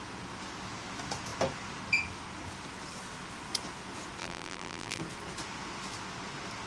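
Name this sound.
soldering tools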